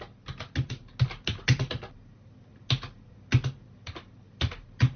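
Keys on a computer keyboard being typed in quick irregular runs of clicks, with a pause of about a second midway.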